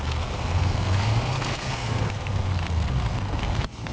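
Crackling rustle of radish leaves and plants being handled and pulled from the soil, over a steady low rumble, dropping out for a moment near the end.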